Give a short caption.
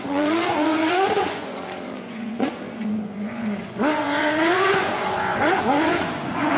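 Porsche 911 GT3 rally car's flat-six engine at full throttle, its note climbing steadily through the revs.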